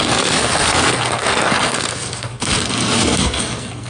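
Newspaper packing paper rustling and crumpling as it is handled: one long stretch, then a shorter one about three seconds in.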